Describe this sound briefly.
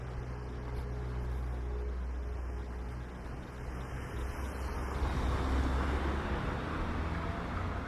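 Street traffic: a motor vehicle's engine running close by.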